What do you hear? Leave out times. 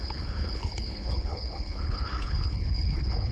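Crickets trilling steadily and faintly, one high even tone, over a low, uneven rumble.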